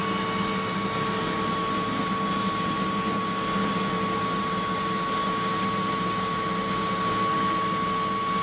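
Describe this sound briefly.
Mi-2 helicopter's GTD-350 gas-turbine engine running steadily, heard from inside the cockpit: a loud, even turbine noise with a constant high whine.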